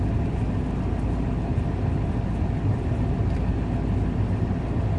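Ford F-250 truck engine idling steadily, heard from inside the cab: a constant low hum.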